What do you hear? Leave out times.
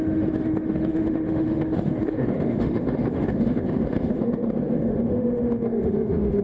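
Wind and road noise rushing over the microphone on a moving Zero FX electric motorcycle, with the electric drive's steady whine underneath.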